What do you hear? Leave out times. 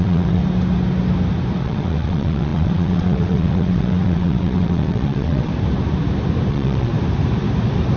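Jet engine and airframe rumble of an Embraer E175 with its GE CF34 turbofans, heard as steady cabin noise.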